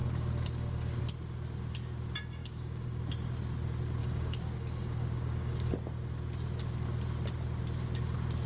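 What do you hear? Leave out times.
Sumitomo hydraulic excavator's diesel engine running steadily while it digs at a rock and earth face, with scattered sharp clicks over the hum.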